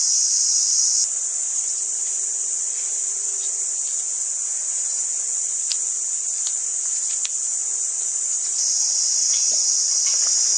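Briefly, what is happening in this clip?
Insect chorus: a steady, high-pitched buzzing drone that runs on with small jumps in level. A few faint clicks sound over it.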